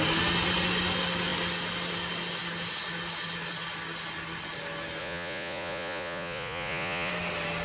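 Small electric angle grinder with a sanding disc running against a rusty steel pistol slide: a steady motor whine over a gritty hiss. The whine's pitch sags briefly about six and a half seconds in, then recovers.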